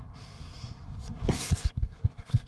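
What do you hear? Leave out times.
An athlete breathing hard in a crouched three-point stance.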